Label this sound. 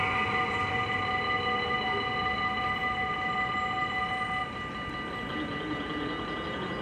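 crossing bell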